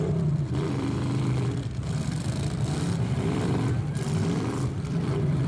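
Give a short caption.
Demolition derby cars' engines running and revving, several at once, their pitch rising and falling.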